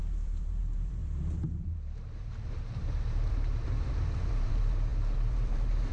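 Sport-fishing boat's engine running steadily with a low hum, under the rush of water and wind along the hull. The engine level dips briefly about two seconds in, then picks up again.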